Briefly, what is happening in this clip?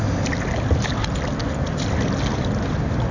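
Steady wind and water noise around a kayak, with a few light knocks and clicks.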